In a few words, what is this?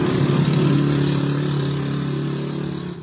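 engine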